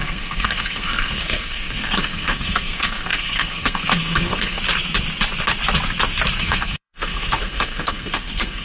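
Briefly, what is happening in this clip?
A log fire under an iron griddle, hissing steadily with scattered crackles.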